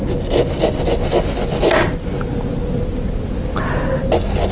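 Sharp knife sawing thin slices off a frozen beef tenderloin on a plastic cutting board, in short rasping strokes, with one sharp knock just before two seconds in.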